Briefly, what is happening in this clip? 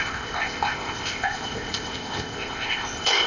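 Metal cooking pot and lid being handled over a wood fire: scattered light clanks and knocks.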